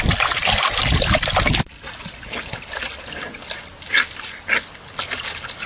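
A French bulldog splashing in a plastic tub of water, a dense loud splashing that cuts off suddenly about one and a half seconds in. After that it is quieter, with a few short sharp sounds.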